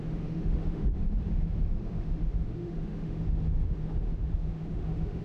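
Wind buffeting the camera microphone: a loud, uneven low rumble, with a steady low hum underneath.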